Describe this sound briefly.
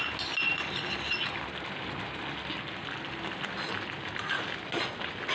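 A steel spoon stirring and scraping thick mango kaadi in a metal pan, working in freshly added ghee.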